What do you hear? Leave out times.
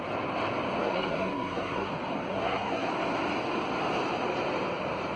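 Boeing 787-8 airliner passing low overhead on landing approach, gear down.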